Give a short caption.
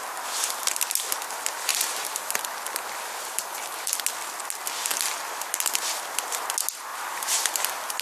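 Small fire of thin twigs and pencil-size kindling crackling as it catches, with sharp irregular pops and snaps over a steady hiss.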